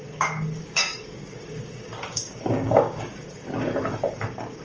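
Cut green olives, lemon pieces and green chili peppers tossed together by hand in a plastic mixing bowl: a couple of sharp knocks in the first second, then a few seconds of clattering and rustling.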